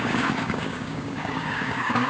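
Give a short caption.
Rally car engines at high revs.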